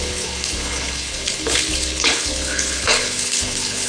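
Aloo patties sizzling as they shallow-fry in a little oil on a nonstick tawa. A spatula clicks against the pan three times as the patties are turned over.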